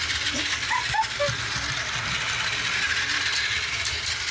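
Toy Shinkansen train running around a circle of blue plastic track: a steady mechanical whirring and rattling from its small motor, gears and wheels on the rails.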